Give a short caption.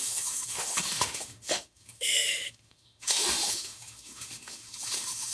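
Dogs barking now and then over the steady hiss of a garden hose spray nozzle and splashing water.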